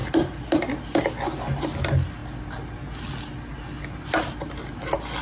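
Scattered light taps and clicks of a toddler's fingers and food against a metal bowl on a wooden table, with faint rubbing between them.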